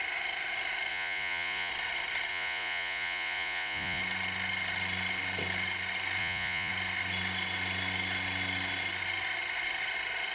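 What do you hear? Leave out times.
Small milling machine running, its spindle whining steadily while an end mill cuts into a stepper motor.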